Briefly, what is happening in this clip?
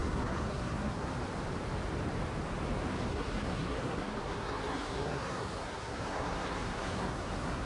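Heavy storm surf breaking and washing ashore, with wind rumbling over it; the noise swells and eases as the waves come in.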